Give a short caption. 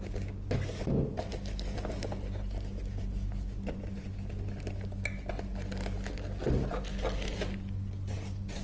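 Clear plastic packaging being handled as a model freight car is unpacked: a thin plastic film crinkles as it is pulled off, with a few sharp plastic clicks.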